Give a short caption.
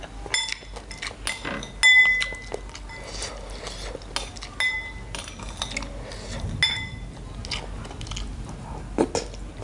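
Metal spoon and fork clinking and scraping against a ceramic plate and soup bowl, with chewing between.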